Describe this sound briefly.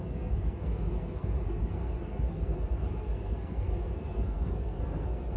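City bus driving, heard from inside the passenger cabin: a steady low rumble of engine and road noise with a faint hum.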